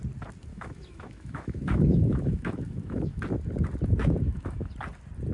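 Shoes slapping and scuffing on asphalt as a toddler pushes himself along on a balance bike, a series of short irregular steps about two or three a second, with a louder low rumble about one and a half seconds in.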